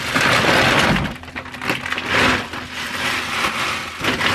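Rummaging through stored belongings: plastic bags and packaging rustling and things knocking and clattering, with one sharp knock about two and a half seconds in.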